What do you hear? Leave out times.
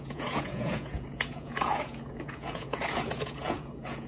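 People eating cheeseburgers and crispy double-fried hand-cut fries: irregular biting, crunching and chewing.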